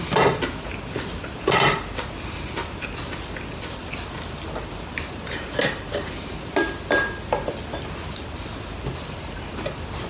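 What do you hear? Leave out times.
A person eating with bare hands, picking apart fried fish and rice on a plate, with chewing and scattered clicks and taps against the dishes.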